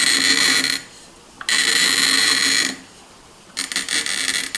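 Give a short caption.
Bottle glass cutter's scoring wheel biting into a clear glass bottle as it is turned by hand.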